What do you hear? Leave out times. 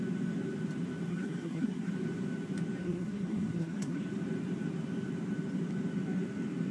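Airliner cabin noise: the steady drone of the engines and air heard from inside the passenger cabin, with a faint steady high whine.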